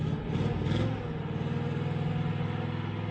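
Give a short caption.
An old pickup truck's engine running at low speed while it tows a dead crew-cab truck across gravel, with several knocks and clunks along the way.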